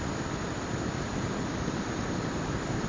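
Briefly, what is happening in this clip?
RC plane's motor and propeller heard through its onboard keychain camera.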